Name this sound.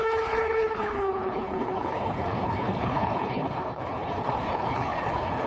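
train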